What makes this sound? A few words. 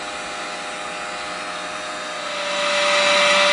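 heat gun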